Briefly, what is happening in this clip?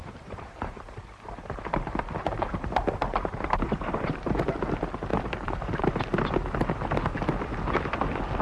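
Hoofbeats of several galloping horses.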